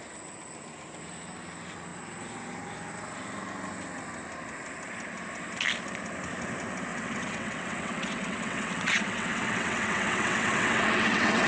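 Vehicle and road noise that grows steadily louder as an oncoming car approaches and draws level near the end. Two short sharp clicks sound over it, about halfway through and again some three seconds later.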